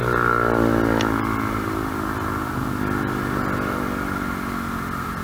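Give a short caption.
A motor vehicle's engine passing by at a distance.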